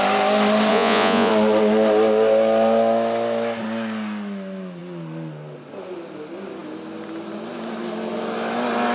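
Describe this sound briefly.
Race car engine revving hard through a cone slalom, its pitch climbing and falling again and again as the driver accelerates, lifts off and changes gear between the cones, with tyre squeal.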